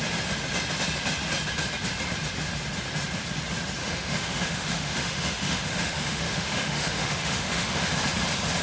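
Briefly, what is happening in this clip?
Freight train wagons, covered hopper cars and open gondolas, rolling past on steel rails: a steady rumble with the clickety-clack of wheelsets over rail joints and a constant high ring.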